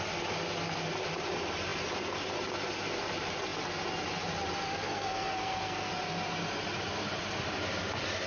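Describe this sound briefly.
N-scale model trains running on the layout: a steady small-motor whirr over a low hum.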